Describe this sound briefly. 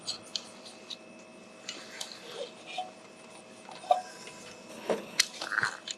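Irregular clicks, scrapes and rustles of a tree climber handling his rope and climbing gear against the tree.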